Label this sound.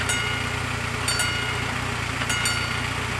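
crossing bell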